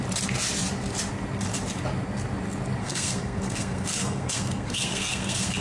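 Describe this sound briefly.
Cooked macaroni being scraped and shaken out of a stainless-steel mesh strainer into a pan of cream sauce: a run of irregular scrapes and clicks of pasta and hand against the wire mesh and the metal rim, over a steady low hum.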